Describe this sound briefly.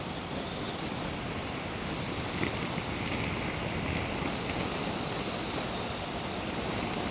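Steady rush of wind buffeting a motorcyclist's helmet-mounted camera microphone at road speed, with the motorcycle's engine and tyres under it.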